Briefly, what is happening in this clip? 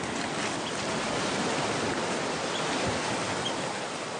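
Small sea waves breaking and washing in over a pebble-and-rock shore.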